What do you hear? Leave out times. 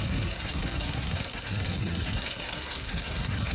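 A motor vehicle's engine idling steadily.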